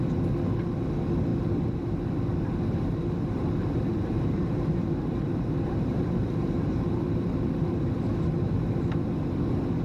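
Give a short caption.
Steady cabin drone of a Boeing 737-800 on approach, from its CFM56-7B turbofan engine and the airflow, heard from a window seat over the wing. A few faint held tones sit in the even noise.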